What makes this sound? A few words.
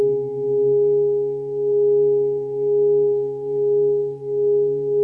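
singing bowl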